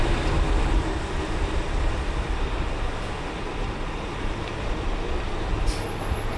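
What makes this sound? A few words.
road traffic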